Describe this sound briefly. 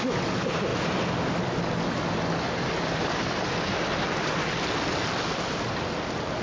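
Motorboats passing on a river.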